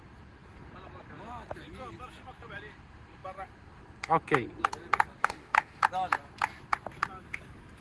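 Low chatter from a small group, then about four seconds in a shout and scattered clapping from a few people, sharp separate claps for about three seconds.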